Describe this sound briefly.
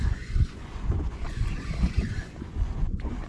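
Wind buffeting the microphone in uneven gusts, mixed with the rustle of a sleeve brushing close against it while a small fish is reeled in.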